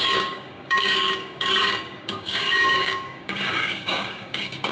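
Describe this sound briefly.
A spoon scraping round the bottom and sides of a wide clay pot as simmering milk is stirred.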